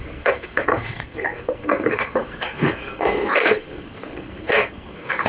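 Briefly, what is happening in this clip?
A Bernese mountain dog puppy nosing and chewing at a plastic treat puzzle toy: irregular clicks and knocks from the plastic pieces, mixed with chewing.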